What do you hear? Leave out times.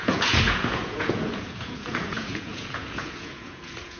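Table tennis balls clicking on tables and bats, scattered light ticks throughout.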